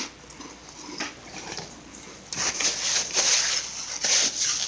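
Peanut butter crackers being bitten and chewed, with crunching in a run of irregular noisy bursts through the second half.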